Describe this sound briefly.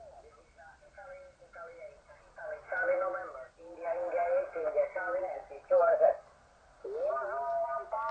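A distant amateur radio operator's voice on single-sideband from a small HF receiver's speaker on the 20-metre band, thin and narrow-band over a faint hiss.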